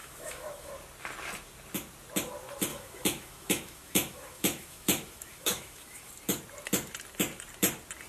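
Crested porcupine chewing food: a steady run of sharp crunching bites, about two a second, starting about one and a half seconds in.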